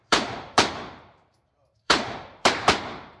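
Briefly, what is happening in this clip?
Gunshots in an indoor shooting range.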